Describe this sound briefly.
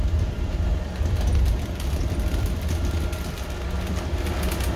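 A London bus heard from inside while moving: a steady low engine and road rumble, with a few short rattles and clicks from the bus.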